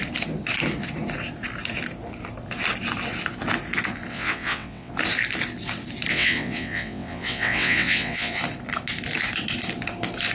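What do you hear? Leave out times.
A sheet of origami paper being folded, creased and pressed by hand, with short, irregular paper crinkles and crackles.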